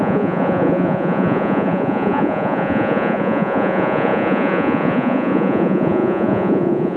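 Voices over a steady, engine-like rumble, with the muffled, narrow sound of old videotape audio.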